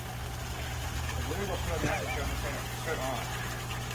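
Steady low hum of a 40-litre electric air pump driving a pond airlift pump, over the even wash of falling water from a waterfall.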